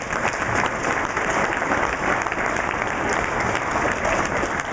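Applause from a roomful of people: many hands clapping at once, steady throughout.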